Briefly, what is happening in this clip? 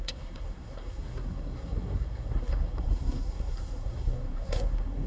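In-cabin sound of a Volkswagen up!'s 1.0-litre three-cylinder engine pulling the car along, with road rumble.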